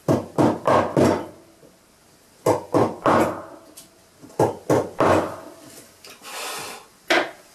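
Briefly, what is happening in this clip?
Carving chisel being tapped into hard keyaki (zelkova) wood.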